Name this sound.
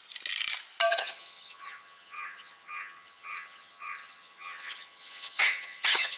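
knife on wood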